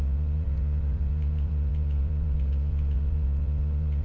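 Loud steady electrical mains hum, a low buzz with many overtones, picked up by the recording. Faint regular ticks run through it.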